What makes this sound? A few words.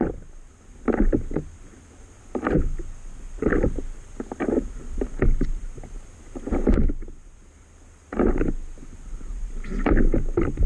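water slapping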